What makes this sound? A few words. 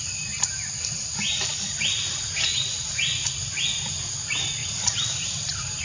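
insects and bird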